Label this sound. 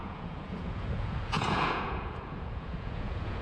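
revolver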